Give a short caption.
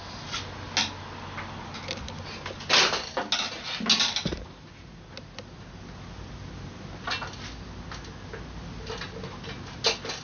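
Metal hand tools and motorcycle parts clinking and clanking at irregular intervals against the steel deck of a work lift during rear-wheel work, over a steady low hum.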